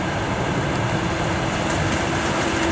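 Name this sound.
freight train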